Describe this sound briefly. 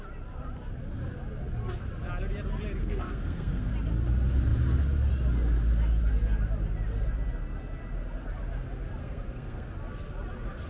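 A large motor vehicle passes close by.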